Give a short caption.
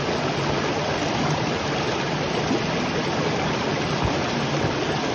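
Small rocky brook running steadily over little cascades between boulders, a continuous even rush of water.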